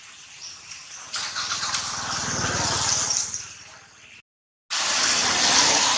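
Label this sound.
vehicle engine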